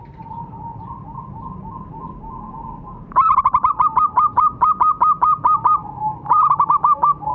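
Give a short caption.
Zebra dove (perkutut) cooing.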